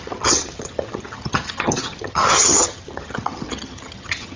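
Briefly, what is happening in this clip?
Close-miked eating sounds: wet chewing, lip smacks and slurps of saucy buldak ramen noodles and dumplings, in irregular bursts.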